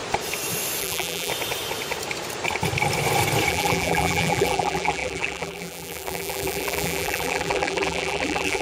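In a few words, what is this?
scuba bubbles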